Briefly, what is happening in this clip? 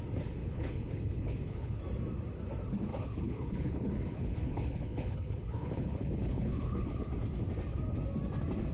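ICF passenger coaches of an express train running on the track, with steady rumbling and the clickety-clack of wheels over rail joints.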